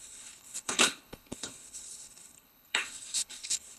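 A few light clicks and knocks of craft supplies being picked up and set down on a cutting mat, the sharpest about a second in and another near three seconds.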